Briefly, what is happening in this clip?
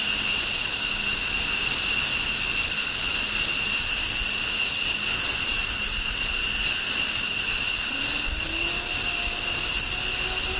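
F-15 jet engine whine.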